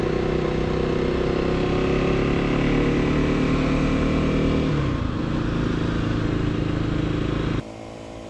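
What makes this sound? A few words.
motorcycle engine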